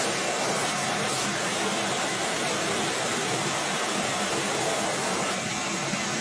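Vacuum cleaner running steadily, sucking pet hair off a carpeted car floor mat through a narrow crevice nozzle: an even rushing noise with a low hum under it.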